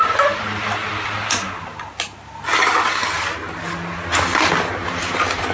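Close handling noise: a few clicks and knocks with rustling and scraping rubs against the phone's microphone, the loudest rub about two-thirds of the way in, over a low steady hum.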